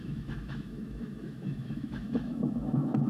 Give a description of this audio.
Sound recording of a train crossing (contact microphone)